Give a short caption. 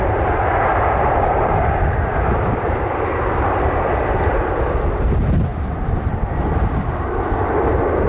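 Boeing 747-400M's four turbofan engines spooling up to takeoff thrust.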